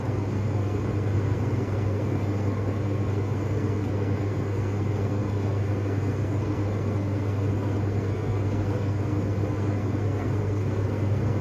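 Mistral Style 5 250 mm exhaust fan running, a steady motor hum under an even rush of air. Near the end comes a sharp click, and the sound dies away quickly.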